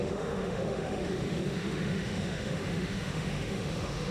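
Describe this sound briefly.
Compressed-air grit blasting nozzle firing abrasive at a truck's steel chassis and leaf springs, a loud steady hiss as it strips paint and rust.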